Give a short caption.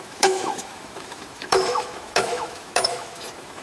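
Irregular sharp metallic clanks and clinks of hand tools knocking against steel rail and track fittings, some ringing briefly.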